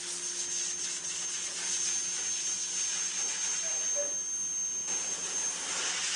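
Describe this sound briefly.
Pet grooming blower dryer running steadily, blasting air through its hose onto a wet dog's coat, with a steady high whine over the rush of air.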